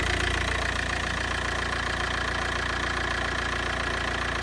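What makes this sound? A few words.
diesel engine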